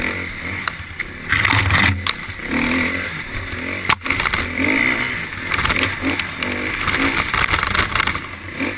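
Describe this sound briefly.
KTM 350 XC-F's four-stroke single-cylinder dirt bike engine, its pitch rising and falling with the throttle as it is ridden hard. Frequent sharp knocks and clatter come through over the rough trail.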